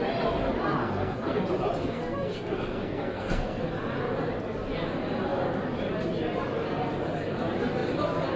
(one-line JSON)
{"title": "essen, lichtburg theatre", "date": "2011-06-08 23:39:00", "description": "Im Foyer des traditionellem Kinos, welches in diesem Moment gefüllt ist mit Besuchern, die an einer Photo Wettbewerbs Vernissage teilnehmen.\nInside the foyer of the traditional cinema. Here crowded with visitors of a photo contest vernissage.\nProjekt - Stadtklang//: Hörorte - topographic field recordings and social ambiences", "latitude": "51.45", "longitude": "7.01", "altitude": "87", "timezone": "Europe/Berlin"}